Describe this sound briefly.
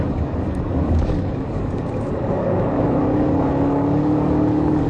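Supercharged 6.2-litre V8 of a Chevrolet Camaro ZL1 under hard track driving, heard from inside the cabin: the engine note climbs and drops again several times as the car accelerates and slows through corners, over steady tyre and road noise.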